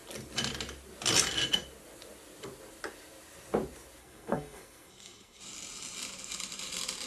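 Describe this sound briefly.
Hand work on thin wood veneer.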